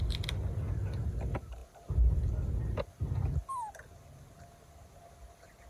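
Wind rumbling on the microphone in gusts, with a few light clicks just after the start and one short, high squeak falling in pitch about three and a half seconds in.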